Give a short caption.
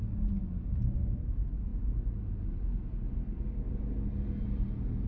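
A 2017 BMW M240i's 3.0-litre turbocharged straight-six running under load on track, its pitch shifting up and down.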